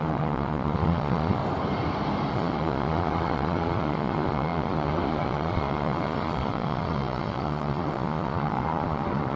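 Freight train cars rolling past on the rails: a steady rumble and rattle, with a few short clicks.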